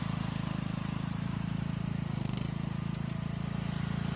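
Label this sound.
lawn tractor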